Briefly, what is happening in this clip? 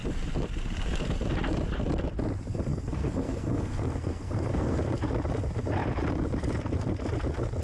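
Mountain bike descending a rough dirt trail at race pace, heard from a point-of-view camera: wind buffeting the microphone over a constant rattle and clatter of the bike and its tyres on dirt.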